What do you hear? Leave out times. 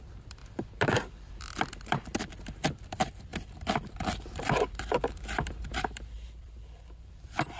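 Kitchen knife chopping a red onion on a wooden cutting board.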